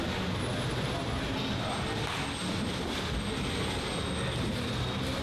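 Busy grappling-gym din: indistinct voices over a steady rumbling room noise, with a few sharp knocks from bodies and hands on the mats.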